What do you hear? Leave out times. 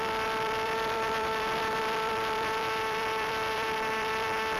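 Electric motor and propeller of an AXN Floater foam RC plane, heard from a keychain camera on board: a loud, steady whine.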